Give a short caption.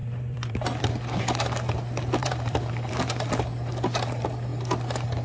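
Home sewing machine stitching a zigzag seam through ripstop nylon kite fabric: a steady motor hum under irregular needle clicks, with the fabric crinkling as it is fed.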